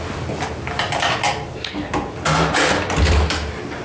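A room door and its latch being handled: a string of sharp clicks and knocks, with a heavier thump about three seconds in as the door swings.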